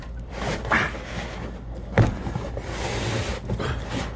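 Cardboard boxes and packing being handled and pulled open: rustling and scraping, with a sharp knock about two seconds in.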